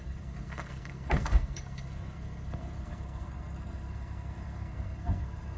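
A car door slamming shut about one and a half seconds in, over the steady low rumble of a small hatchback's engine idling in the cold. A smaller thump comes near the end.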